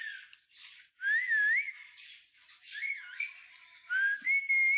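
Clear whistled phrases, a rising and wavering glide and then several held notes, over the scratchy chatter of caged lorikeets.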